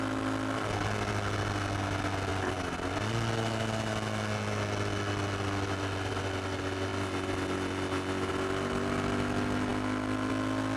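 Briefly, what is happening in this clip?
Royal Enfield Continental GT 650's parallel-twin engine through its stock exhaust, heard from the rider's seat on the move.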